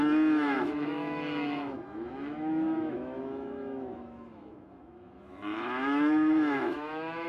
Cattle Market, St Joseph, MO, USA - Cows mooing in a stockyard in St Joseph, Missouri, USA.
Hundreds of cows mooing outside a cattle market, waiting in a stockyard for be sale and sent to some feedlot (for most of them). Sound recorded by a MS setup Schoeps CCM41+CCM8 Sound Devices 788T recorder with CL8 MS is encoded in STEREO Left-Right recorded in may 2013 in St Joseph, Missouri, USA.
14 May 2013, 10:00